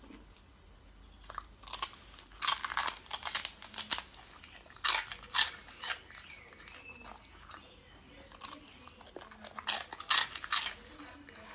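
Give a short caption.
A Samoyed biting and chewing crispy puffed corn snacks. The crunching comes in several bouts of quick crackling crunches, with short pauses between.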